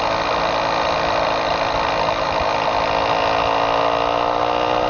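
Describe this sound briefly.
Small kit engine of a motorized bicycle running under way, a steady buzz.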